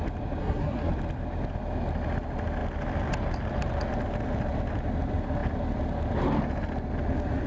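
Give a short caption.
BMW R 1250 GS Adventure's boxer-twin engine running steadily at road speed, mixed with wind and road noise.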